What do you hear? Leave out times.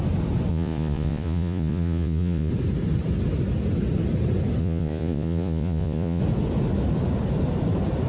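Rough Atlantic surf after a storm.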